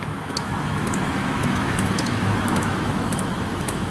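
Old manual-transmission fluid draining from the open drain hole into a pan, a steady splashing trickle with faint scattered ticks.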